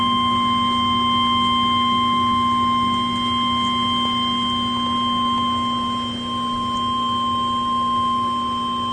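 NOAA Weather Radio 1050 Hz warning alarm tone: one steady, piercing beep held for about nine and a half seconds that cuts off sharply near the end, with a low hum underneath. It is the alert that an urgent warning, here a tornado warning, is about to be read.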